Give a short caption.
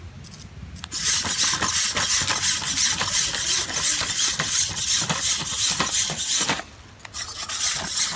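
Hexapod walking robot's hobby servo motors whirring and grinding as its legs step, a rasping buzz with many quick clicks.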